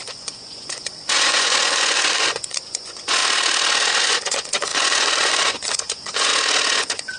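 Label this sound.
popcorn popper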